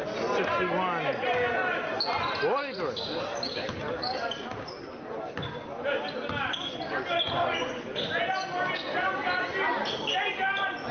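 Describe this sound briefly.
A basketball dribbled on a hardwood gym floor, its bounces echoing in the large hall, with voices calling out over it.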